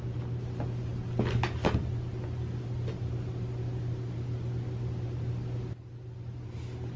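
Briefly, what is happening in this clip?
A steady low mechanical hum, as from a fan or household appliance.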